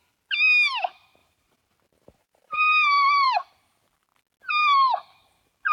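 Elk cow mews: four high, whiny calls, each dropping in pitch at its end and lasting under a second, spaced one to two seconds apart.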